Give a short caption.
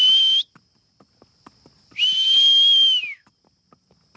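A person whistling to drive cattle.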